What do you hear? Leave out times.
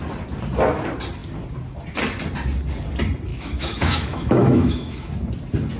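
Young beef cattle in a barn: a series of scattered short animal and stall sounds.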